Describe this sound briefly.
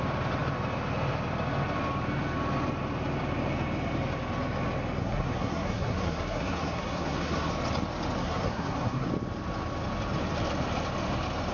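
International Harvester 3588 tractor's turbocharged six-cylinder diesel engine running steadily, with a thin high tone over the engine note.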